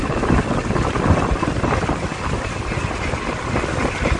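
Wind buffeting the microphone on a moving tour boat, over the boat's steady low rumble.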